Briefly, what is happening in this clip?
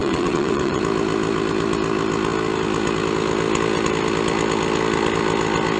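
Stihl 660 two-stroke chainsaw on a Norwood PortaMill chainsaw mill running steadily under load as it rips a log lengthwise into boards.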